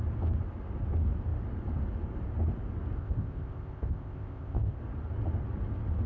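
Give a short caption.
Steady low rumble of tyre and road noise with engine hum, heard inside a car cabin while cruising at highway speed.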